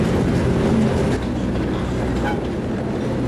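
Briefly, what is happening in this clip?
Diesel train running slowly along the line, its engine giving a steady low hum, heard from a carriage window.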